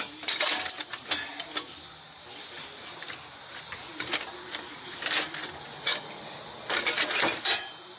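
Irregular metal clanks, knocks and rattles in several short clusters with pauses between, as metal parts and tools are worked by hand.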